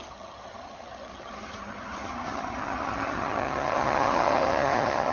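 A vehicle passing by, its noise swelling with a low rumble over a few seconds and fading near the end.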